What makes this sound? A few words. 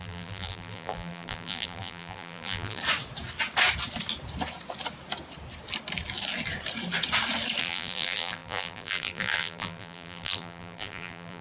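masking tape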